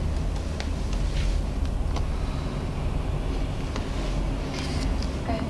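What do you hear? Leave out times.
Steady low background rumble with scattered small clicks during a silent pause in the room.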